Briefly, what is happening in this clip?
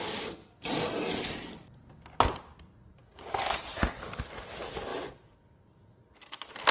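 Packaging being handled: a cardboard toy box opened and its thin plastic tray taken out, in a series of loud rustling, scraping and crinkling bursts with a few sharp knocks between them.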